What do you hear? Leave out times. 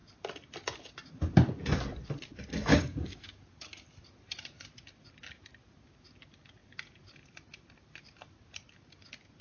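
Tape-runner adhesive dispenser, out of tape, being opened and handled: scattered small plastic clicks and taps.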